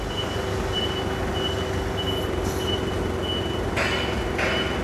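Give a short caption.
Nissan 2-ton forklift manoeuvring in reverse.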